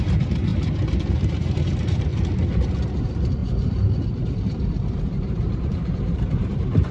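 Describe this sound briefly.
Automatic car wash heard from inside a truck cab: a steady low rumble with water spraying against the windshield and body.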